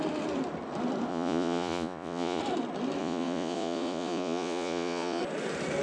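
Electric motor and gears of a scale RC rock crawler whining as it climbs over rock, the pitch wavering up and down as the throttle is worked.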